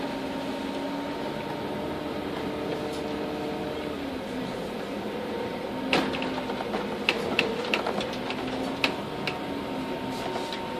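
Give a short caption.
Steady hum and road noise inside a moving vehicle's cabin, with a constant high tone.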